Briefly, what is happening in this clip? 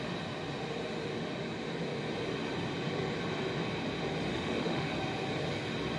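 Electric trains passing: a red double-deck regional train rolls by.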